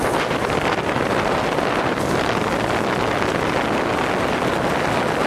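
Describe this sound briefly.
Steady wind buffeting the microphone on a moving motorbike, a loud even rush of noise.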